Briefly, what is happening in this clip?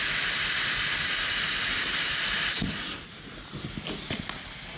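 Compressed air hissing steadily through an air chuck held on a flat tire's valve stem, inflating the tire.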